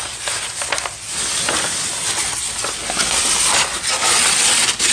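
Woven cloth and the paper packing rolled in with it rustling and scraping as the fabric is pulled off a rigid heddle loom's beam, with scattered light clicks and taps. It gets busier in the second half.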